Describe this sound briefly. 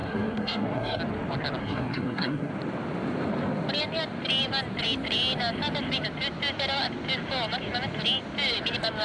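China Southern Airbus A321 jet engines at go-around thrust as the airliner passes overhead and climbs away. It makes a loud, steady jet rumble.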